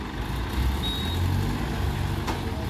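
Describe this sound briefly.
Diesel engines of Escort Hydra mobile cranes running.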